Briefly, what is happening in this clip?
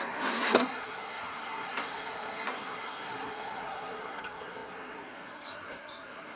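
Cordless drill-driver driving screws into a wooden board in three short runs, each with a rising motor whine and a few sharp clicks as the run ends.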